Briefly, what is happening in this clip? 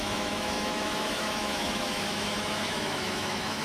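Quadcopter drone in flight with a water bottle hanging beneath it, its propellers giving a steady multi-pitched whine that fades slowly as it flies off.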